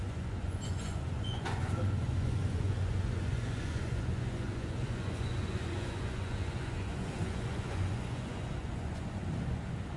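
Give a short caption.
City street traffic: a steady rumble of passing vehicles.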